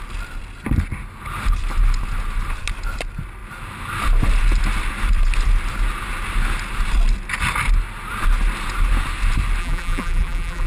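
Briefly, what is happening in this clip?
Mountain bike descending a dirt trail, heard from the rider's helmet: a steady rush of tyres and wind, with a low rumble on the microphone.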